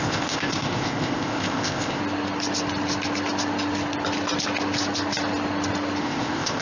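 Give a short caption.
Cloth being handled while raw potato and papaya slices are wiped dry, giving irregular sharp clicks, scrapes and rustles.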